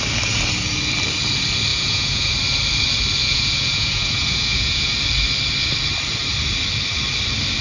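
Permanent-makeup machine pen running steadily while it implants pigment into the eyebrow: an even hiss with a thin high whine.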